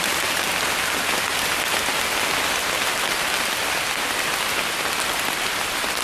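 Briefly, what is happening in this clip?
Light drizzling rain falling steadily: an even hiss dotted with the sharp ticks of individual drops landing.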